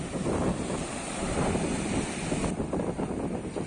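Wind buffeting the microphone over the steady wash of sea waves breaking on a sandy beach.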